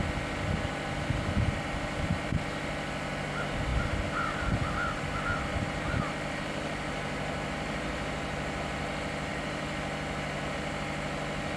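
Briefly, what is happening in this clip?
A steady, even engine drone at one unchanging pitch.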